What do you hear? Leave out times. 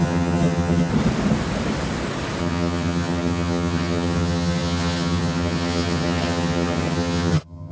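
Heavy rain falling steadily.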